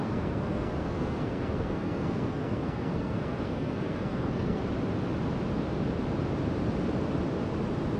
Oosterend Terschelling, Nederland - Netherlands, Terschelling, beach and wind sound
Quiet recording on the island Terschelling in the north of the Netherlands. Stereo recording with primo mics.